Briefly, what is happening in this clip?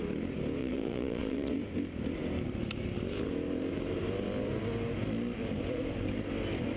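Enduro dirt bike engine heard close up from a camera on the bike, running continuously over rough trail with its pitch rising and falling as the throttle is worked. It briefly drops off the throttle a few times.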